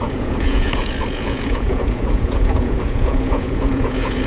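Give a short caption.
Trance Advanced SX mountain bike rolling along a paved path, with wind rumbling on the camera microphone and a steady light ticking.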